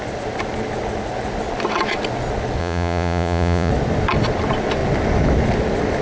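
Steady low rumble of a bicycle rolling on pavement with wind on the microphone, with a couple of sharp clicks about two seconds in and another about four seconds in.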